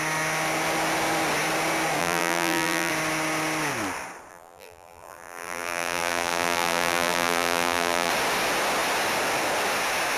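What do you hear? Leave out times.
Electric motor and propeller of an RC model aircraft whining at a steady pitch.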